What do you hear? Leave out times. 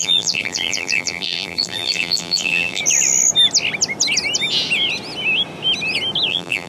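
A chorus of songbirds singing and chirping, with many quick rising and falling whistles and trills overlapping, over a faint steady hiss.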